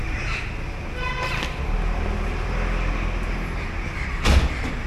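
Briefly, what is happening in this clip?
A crow cawing.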